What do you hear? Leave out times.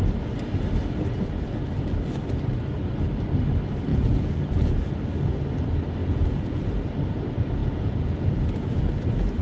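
Car driving slowly on a road, heard from inside the cabin: a steady low rumble of engine and tyres.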